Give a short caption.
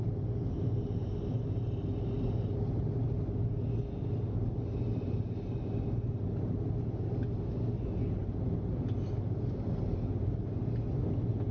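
Airbus A330-300 taxiing, heard from inside the cabin: a steady low hum of the running jet engines with a constant droning tone over it.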